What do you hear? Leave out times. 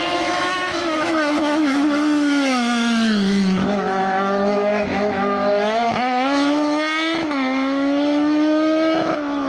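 Racing car engines revving hard and lifting off over and over as the cars weave through the slalom's cone chicanes.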